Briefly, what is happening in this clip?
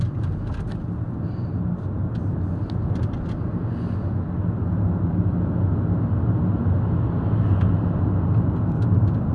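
Car engine and tyre noise heard from inside the cabin while driving at town speed.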